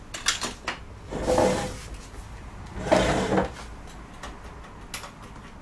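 Things being handled at a computer repair bench: a few sharp clicks and knocks, then two short scraping slides about a second and a half apart, and a last click near the end.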